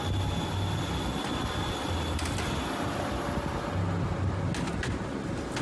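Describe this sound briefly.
Steady workshop rumble with a low hum that swells and fades, and a few sharp metallic clicks from metal tablet-press parts being handled and fitted on a steel bench.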